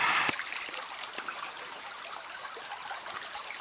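Rainforest background: a steady high-pitched insect drone over an even hiss, with a few faint clicks.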